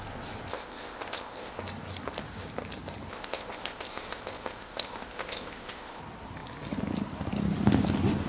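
Dog licking a sofa cushion: irregular wet tongue clicks and smacks, a few each second. Near the end a louder, lower rustling noise lasts about a second and a half.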